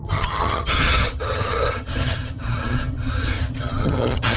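A man panting heavily through an open mouth, rapid noisy breaths in and out at about two a second. A short, louder, deeper breath comes near the end.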